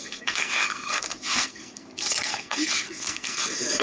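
Trading cards and plastic pack wrappers being handled on a table: short, irregular scrapes, rustles and clicks.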